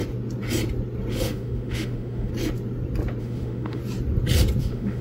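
Plastic scratcher tool rubbing the latex coating off a lottery scratch ticket in short, faint strokes, a little under two a second.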